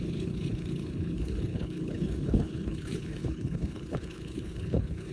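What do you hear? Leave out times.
Fish being handled and threaded onto a cord: irregular rustling and soft knocks.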